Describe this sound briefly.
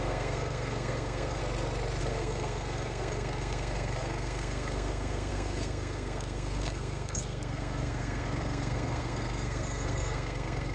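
John Deere 140 H3 garden tractor's single-cylinder Kohler engine running steadily under load while pulling a sleeve-hitch moldboard plow through sod.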